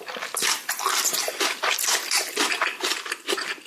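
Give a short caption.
A person eating ramen noodles close to the microphone: rapid wet chewing throughout, broken by a few louder, longer slurps spread through the stretch.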